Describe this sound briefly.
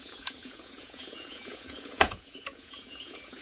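A small axe splitting firewood on a chopping block.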